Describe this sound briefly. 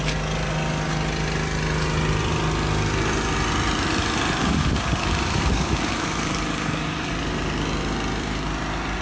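An engine running steadily with an even, unchanging hum.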